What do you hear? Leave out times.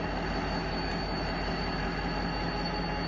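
V/Line A class diesel-electric locomotive running at low speed while shunting, its EMD two-stroke diesel engine giving a steady, deep hum.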